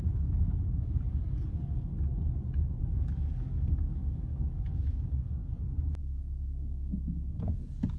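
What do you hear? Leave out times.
A car's engine and road noise, a steady low rumble heard from inside the moving car's cabin, with scattered light clicks and rattles.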